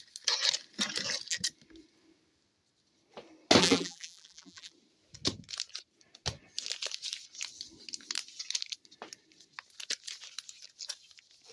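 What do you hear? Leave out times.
Plastic shrink-wrap being slit and torn off a retail box of hockey cards, with crinkling plastic and the cardboard box being handled in irregular bursts.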